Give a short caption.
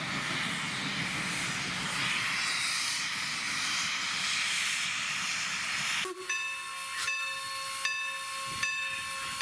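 A steam-hauled train of wooden passenger coaches rolling past, a dense steady clatter of wheels on the rails.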